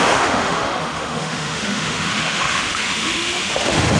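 Small waves washing up a pebble beach and draining back through the stones, a steady hiss of water that swells near the start and again near the end.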